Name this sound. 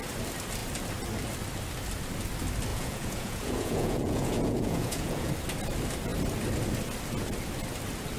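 rain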